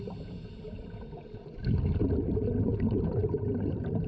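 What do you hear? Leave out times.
Scuba diver breathing underwater through a Hog regulator.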